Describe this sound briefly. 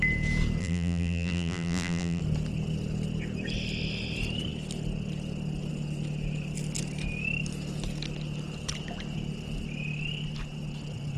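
Spring peepers calling.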